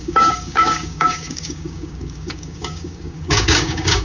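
A spoon spreading cooked ground sausage in a casserole dish: three quick knocks of the spoon early on, each ringing briefly, then a burst of scraping strokes near the end.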